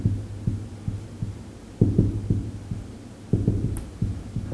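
Marker writing on a whiteboard: a run of irregular soft knocks and taps of the pen against the board, several a second, with pauses between strokes.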